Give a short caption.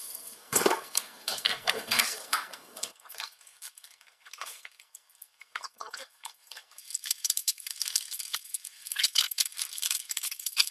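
Ratchet wrench clicking in quick runs as bolts are run in on the intake manifold bracket, with small metal tool rattles. There are two long runs of clicking.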